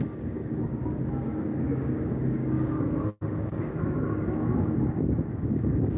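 Outdoor ambience with a steady low engine hum from vehicles, and wind rumbling on the microphone. The sound cuts out for an instant about halfway through.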